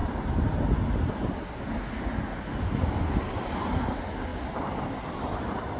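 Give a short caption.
Road traffic passing.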